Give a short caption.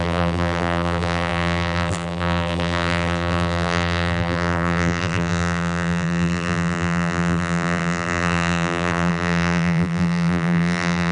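Jet aircraft noise from a Boeing 777-300ER during pushback, a steady rushing hiss.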